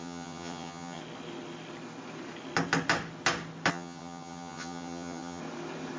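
A metal spoon knocking and clinking sharply about five times in quick succession, about two and a half seconds in, while thick gochujang chili paste is scooped up and dropped into the pan, with one lighter click a second later. A steady low hum runs underneath.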